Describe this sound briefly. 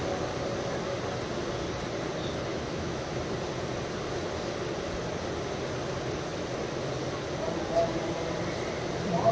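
Steady rumbling ambience of a large outdoor prayer crowd during a silent stretch of the prayer.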